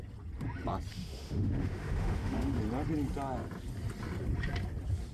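Low, steady rumble of wind and sea on a small boat at sea, with a man's brief wavering vocal sound about halfway through.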